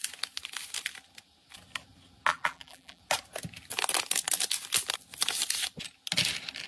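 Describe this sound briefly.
Thin plastic zip-lock bags crinkling in the hands, with small hard tablets clicking against a plastic scoop and box as they are scooped up and dropped into the bags. The crinkles and sharp clicks come in irregular clusters.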